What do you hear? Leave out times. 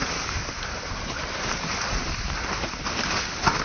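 Mountain bike riding fast down a rough trail: tyres rolling over rock and dirt with constant rattling and frequent knocks, and wind on the microphone.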